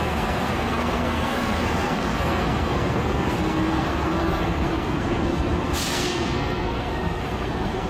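Disneyland parking tram running with a steady rumble and noise, a short hiss of air about two-thirds of the way through, and a ringing chime starting near the end.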